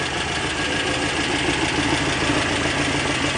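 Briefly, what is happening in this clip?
Air-cooled 2332 cc VW flat-four with an SS143 exhaust idling steadily, getting gradually louder as the microphone moves from the cab out to the tailpipe at the rear. A faint whine from its straight-cut cam gear runs under the exhaust note.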